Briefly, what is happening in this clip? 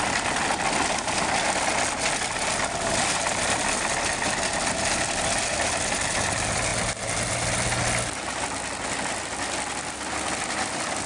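Vintage tractor engine running as it pulls a binder cutting corn.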